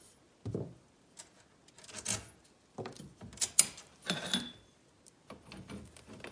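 Small metal clicks and taps of a nut and washers being taken off a bolt on a kayak seat's metal frame and set down, with handling of the frame and seat fabric. A short metallic ring a little past halfway.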